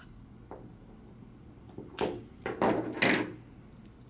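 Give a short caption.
Scissors trimming 900-micron fan-out tubing on an optical fiber, with handling of the tubing and card.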